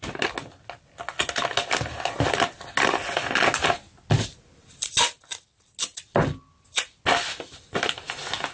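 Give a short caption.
Brown paper lunch bag crinkling and rustling as it is handled and folded, with tape pulled, torn and pressed down onto the paper in short irregular bursts.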